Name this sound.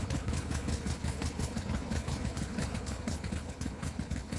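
engine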